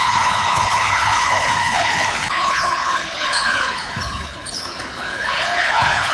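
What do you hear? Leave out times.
A basketball bouncing a few times on a gym court floor, heard over the chatter and calls of a crowd in a large, echoing gym.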